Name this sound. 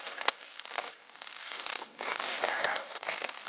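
footsteps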